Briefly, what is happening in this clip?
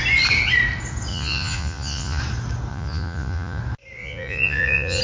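Several wild birds singing and chirping among trees.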